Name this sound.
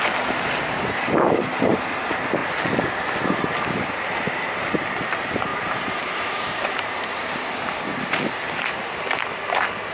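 van engine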